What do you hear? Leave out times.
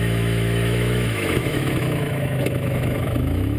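Polaris Trailblazer 250's two-stroke single-cylinder engine running under load as the quad churns through a mud hole.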